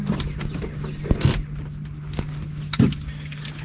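Clicks and knocks of a fishing rod and reel being worked as a fish is reeled in, over a steady low hum; the loudest knocks come about one and a half seconds in and at about three seconds.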